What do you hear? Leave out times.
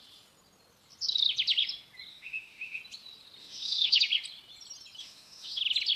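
Paintbrush strokes scrubbing white paint onto a rough terracotta pot.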